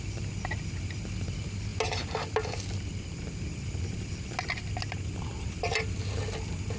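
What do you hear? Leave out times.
A metal spoon scraping and clinking against a ridged grill pan and a plate as banana slices sizzle on a portable stove. There are several sharp clinks.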